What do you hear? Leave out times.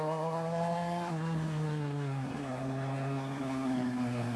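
Engine running continuously, its pitch rising and falling smoothly several times as it speeds up and slows down, with a steady lower tone underneath.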